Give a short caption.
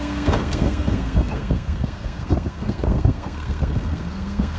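Manitou telehandler's diesel engine running while its bucket tips manure into a trailer.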